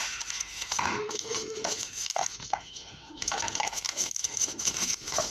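Plastic wrap crinkling and cardboard packaging rustling as an earbud box is opened by hand: a dense run of quick crackles and rustles, easing off briefly about two and a half seconds in.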